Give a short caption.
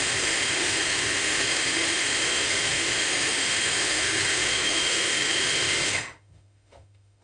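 Food processor motor running steadily, grinding sun-dried tomato pesto into a coarse paste.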